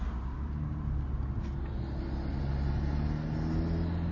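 Hyundai Genesis Coupe 2.0T's turbocharged four-cylinder engine pulling under acceleration through a K&N cold air intake, its pitch climbing in the second half. The intake rush sounds like a whirlwind.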